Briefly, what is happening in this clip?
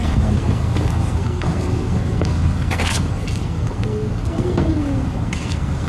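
Handheld camera being carried outdoors.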